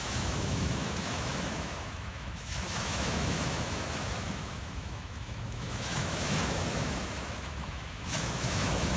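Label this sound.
lake waves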